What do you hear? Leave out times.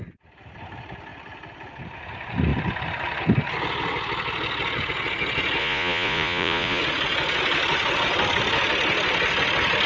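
Farm tractor's diesel engine running steadily as the tractor is driven, with a couple of short thumps just before it settles in.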